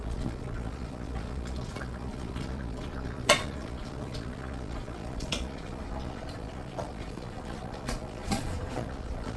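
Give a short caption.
A metal spoon knocking and scraping against a pot of stew as it is stirred and scooped.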